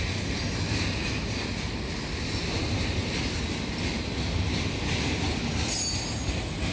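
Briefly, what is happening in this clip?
Double-stack container well cars of a BNSF intermodal train rolling past close by: a steady, loud rumble of steel wheels on rail.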